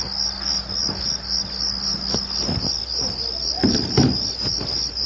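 Crickets chirping in a steady, evenly pulsing high-pitched trill. A couple of soft thumps about four seconds in are the loudest sounds.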